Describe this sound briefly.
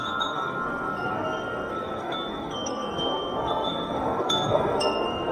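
Tubular wind chime ringing softly in a breeze.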